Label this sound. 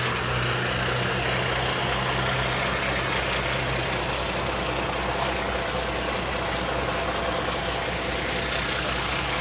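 truck engine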